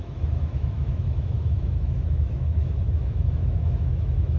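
Autorack cars of a freight train rolling past, a steady low rumble of steel wheels on the rails that steps up in level just after the start.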